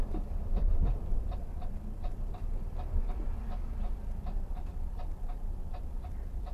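Turn-signal indicator ticking evenly, about three ticks a second, as the Mercedes-Benz O500RS 1836 sleeper bus signals a right turn. Under it runs the low rumble of the bus's engine and tyres, heard from inside the cabin.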